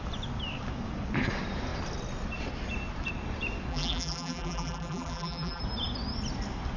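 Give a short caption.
Outdoor ambience: small birds chirping on and off over a steady low background noise.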